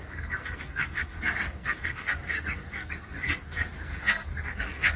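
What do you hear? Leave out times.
A large flock of barnacle geese calling, many short calls overlapping in a constant chatter.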